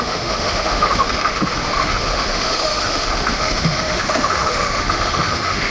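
Soundtrack of underwater footage of lava flowing into the sea: a steady hiss and rumble with fine crackling.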